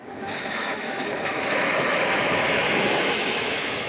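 A 2013 Range Rover driving through a shallow ford towards and past the camera, with the rush of water spray from its tyres. The sound builds over the first second or two and eases a little near the end.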